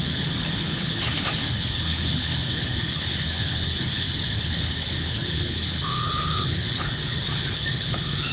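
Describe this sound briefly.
Outdoor ambience of a steady insect drone over a low hum.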